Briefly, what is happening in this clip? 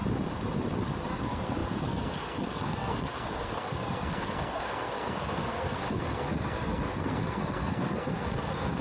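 Steady rush of water tumbling over the rocks of a cascade fountain.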